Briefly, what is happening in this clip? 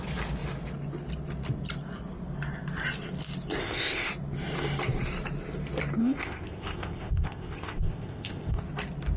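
Close-miked eating: chewing and smacking on a mouthful of jjamppong noodles and bean sprouts, with many small wet clicks.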